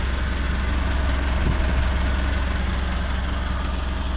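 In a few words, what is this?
forklift engine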